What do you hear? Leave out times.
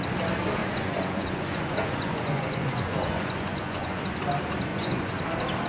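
Saffron finch nestling begging from inside its nest.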